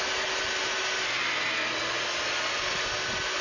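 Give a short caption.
Skil TS6307-00 10-inch jobsite table saw fitted with a 40-tooth Hercules blade running and cutting through a full sheet of 3/4-inch MDF: a steady motor whine under loud cutting noise.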